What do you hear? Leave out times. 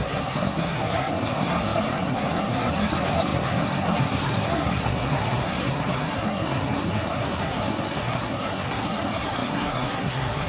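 Mack MP7 10.8 L inline-six turbo diesel of a 2007 Mack CXP613 semi truck running steadily at idle.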